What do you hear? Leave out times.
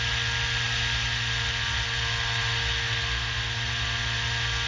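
Electric motor of a Radian Pro RC glider, a brushless motor spinning a nose propeller, running at a constant throttle with an even whine. It is heard from a camera mounted on the plane, under a heavy low rumble of wind from the airflow.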